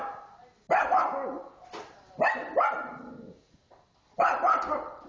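Small dog barking excitedly at a television: about six sharp barks in short runs, some in quick pairs, with pauses of about a second between them.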